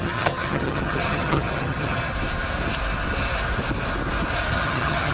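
Fishing boat's engine running steadily under way, with wind noise on the microphone.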